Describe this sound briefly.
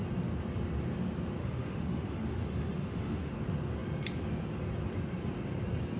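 Steady low roar of a glassblowing hot shop: gas-fired furnace and glory-hole burners with exhaust fans.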